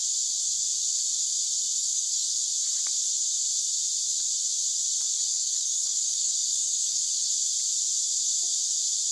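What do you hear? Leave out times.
Steady, high-pitched drone of an insect chorus, unbroken at an even level, with a few faint light ticks as bamboo strips are laid on the ground.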